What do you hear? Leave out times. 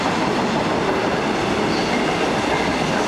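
Freight train of covered steel-coil wagons rolling past with a steady clickety-clack of wheels over rail joints.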